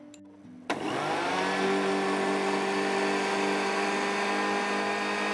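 Small electric blender starting about half a second in, its motor whining up to speed and then running at a steady pitch. It is grinding dry toasted grated coconut into a fine powder.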